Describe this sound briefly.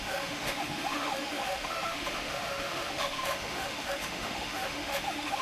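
Prusa MK4 3D printer printing at speed: its stepper motors buzz and whine in quick, shifting tones as the print head darts about, over a steady hiss, with frequent small ticks.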